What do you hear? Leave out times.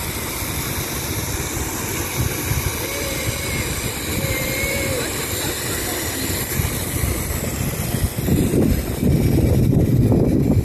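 Wind buffeting the microphone over a steady hiss of lawn sprinkler spray.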